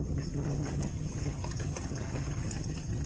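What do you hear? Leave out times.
Mountain bike ridden fast over a gravel and dirt trail: tyres crunching over stones and the bike rattling and knocking over bumps, with wind on the microphone.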